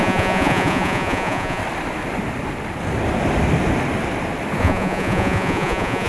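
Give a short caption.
Ocean surf breaking and washing up a sandy beach, the rush of water swelling and easing as successive waves come in.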